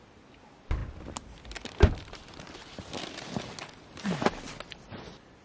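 A person handling clothing and gear at a truck: a thump about a second in and a louder one a second later, then rustling with light knocks.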